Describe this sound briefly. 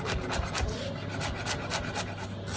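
Kitchen knife chopping fresh coriander on a wooden chopping board in quick, even strokes.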